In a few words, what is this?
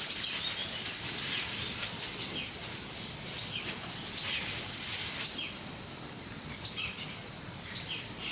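insects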